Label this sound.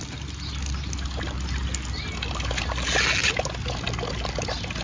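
water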